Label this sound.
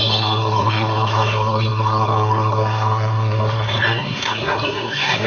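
backhoe loader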